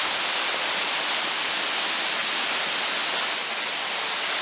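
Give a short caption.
Water of a waterfall cascading over sandstone rocks: a loud, steady rush.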